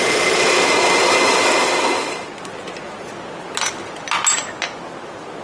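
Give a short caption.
Drill press running and drilling through a metal bar held in a drill-press vise.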